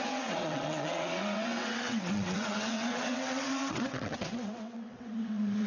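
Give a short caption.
Skoda Fabia S2000 rally cars' 2.0-litre four-cylinder engines at high revs through a series of flat-out runs, the pitch climbing and dropping sharply with each upshift, lift and downshift.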